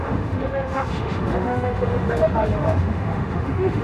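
Steady rumble of a passenger train running at about 150 km/h, heard from inside the carriage, with voices talking faintly over it.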